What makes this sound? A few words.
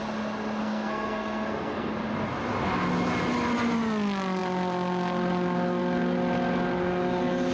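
race car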